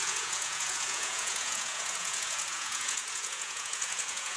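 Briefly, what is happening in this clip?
KATO N-scale 415 series electric multiple unit running along the track.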